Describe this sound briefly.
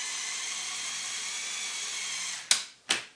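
LEGO Power Functions motor whining steadily as it drives the excavator arm's shafts and gears, swinging the stick section.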